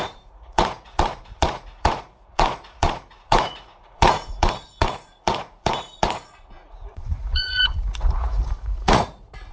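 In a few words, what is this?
pistol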